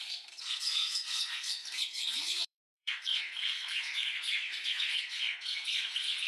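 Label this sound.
birds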